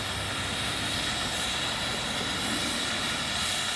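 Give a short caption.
Oxy-fuel cutting torch on a chain-mounted pipe beveler (a "pickle") cutting through steel pipe: a steady, unbroken hiss of the cutting jet.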